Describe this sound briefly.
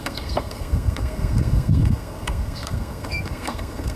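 Scattered light knocks and scrapes of a wooden birdhouse against wooden wall siding as it is fitted in place.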